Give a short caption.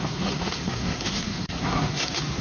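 Fibre-tip pen (Monami Plus Pen 3000) scratching and tapping on paper in short strokes.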